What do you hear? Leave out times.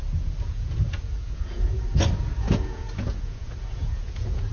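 Amtrak passenger coach rolling slowly over yard track: a low rumble.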